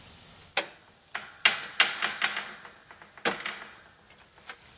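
Sharp metal clicks and clacks as the steel safety pin is test-fitted through the drilled hole in the gate's latch assembly and trigger arm, a quick string of them between about one and three and a half seconds in, then a few faint ticks.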